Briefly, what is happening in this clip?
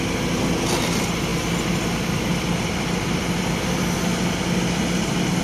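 Diesel engine of a Kobelco SK220 excavator running steadily, with a low, even hum, as the machine tracks up onto a lowboy trailer.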